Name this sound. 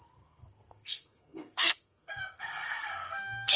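birds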